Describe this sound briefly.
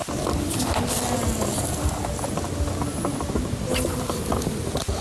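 Baitcasting reel through a cast and retrieve: the spool and gears whirr and ratchet.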